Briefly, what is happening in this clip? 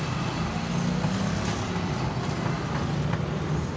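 Engine of a double-decker bus running as the bus drives along, heard from inside the upper deck. The low engine note shifts a few times.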